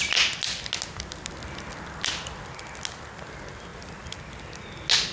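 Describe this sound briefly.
Wood fire crackling, with irregular sharp pops, a few of them loud, over a low steady rumble. Now and then a faint short bird chirp.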